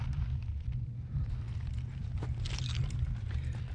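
Steady low wind rumble on the microphone from a light breeze, with faint rustling and a short hiss about three seconds in.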